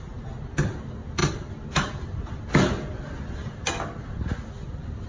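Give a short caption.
Knife trimming fat from a large raw beef rib section on a plastic cutting board: scattered sharp knocks and cuts over a steady low background drone.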